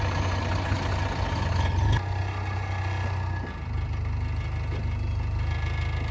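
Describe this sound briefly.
Heavy diesel engine running steadily.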